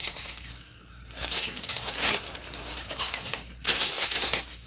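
Crinkling of a wrapper or bag being handled, in several bursts that stop near the end. Underneath, a steady low hum from the running ceiling fan's motor.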